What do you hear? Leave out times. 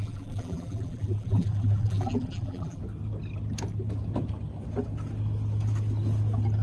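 Steady low machine hum aboard a boat, with a few faint knocks and rubbing as a rope is tied off at the gunwale.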